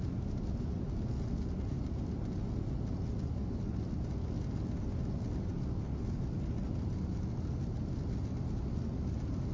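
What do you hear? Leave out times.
Airbus A330 airliner cabin noise: a steady, loud, low rumble of engines and airflow, unchanging throughout.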